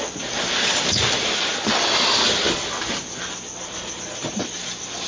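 A cardboard shipping box being opened and a large python hook pulled out of it: rustling and scraping of cardboard, with a sharp knock about a second in and a few lighter knocks later.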